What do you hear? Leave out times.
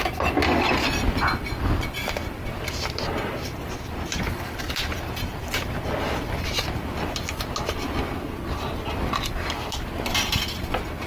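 Handling sounds of a metal micrometer frame and thin stainless steel wire over a plastic tray.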